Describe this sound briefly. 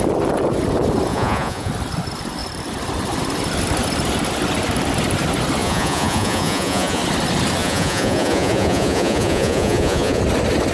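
Wind buffeting a handheld phone microphone while moving along the beach: a rough, fluctuating rumble.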